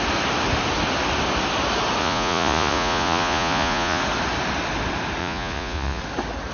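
Steady rushing of surf washing onto a sandy beach. It eases a little near the end.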